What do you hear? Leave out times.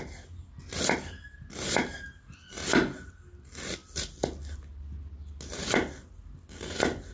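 Kitchen knife slicing onion and potato on a wooden cutting board.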